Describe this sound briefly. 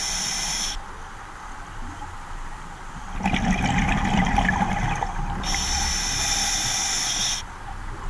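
A scuba diver breathing through an open-circuit regulator underwater.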